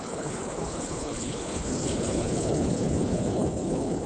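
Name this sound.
wind and water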